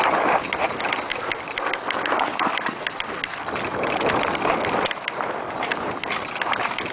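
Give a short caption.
Mountain bike descending a rough dirt trail at speed: tyres crunching over gravel and loose stones, with the bike rattling in many sharp clicks over a steady rushing noise.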